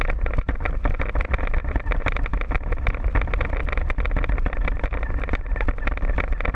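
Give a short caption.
Motor and gears of a radio-controlled scale truck running steadily over stony ground, heard from a camera mounted on the truck, with many small clicks and crunches from stones under the tyres.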